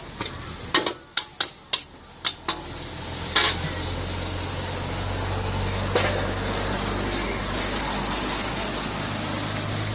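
A metal spatula scrapes and clanks against a steel wok in quick strokes during stir-frying. From about three seconds in, a steady sizzle sets in over a low hum, broken by an occasional single clank.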